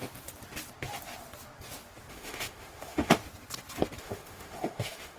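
Hand-kneading a sticky, still shaggy bread dough in a plastic bowl, early in kneading while the flour is still being worked in. Irregular soft slaps and squelches sound, with a few sharper knocks, the loudest a little past two and a half seconds in.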